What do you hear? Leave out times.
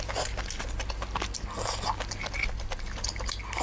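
Close-miked eating of noodle soup: chewing and slurping with many small wet mouth clicks and a few longer slurps, over a steady low hum.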